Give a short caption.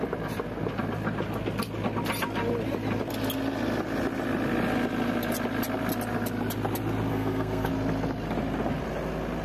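Crawler excavator's diesel engine running steadily under load.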